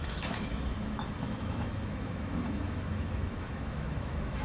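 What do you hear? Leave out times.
Steady low rumble with scattered sharp clicks and a few brief high-pitched squeaks or tones.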